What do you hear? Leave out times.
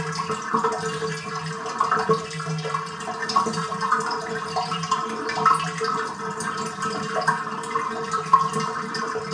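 Bathtub draining: water gurgling down the drain, with a steady tone under irregular bubbling.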